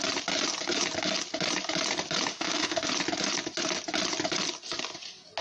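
Wire whisk beating flour into cake batter in a plastic bowl: rapid, even clattering strokes of the metal wires against the bowl. The whisking stops about four and a half seconds in, and a single sharp knock follows near the end.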